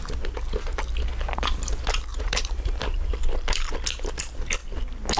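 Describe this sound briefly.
A person chewing and biting braised pork belly with dried bamboo shoots close to a lapel microphone, a dense, irregular run of sharp mouth clicks.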